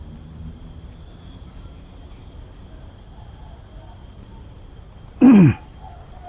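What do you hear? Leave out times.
Steady high-pitched insect drone.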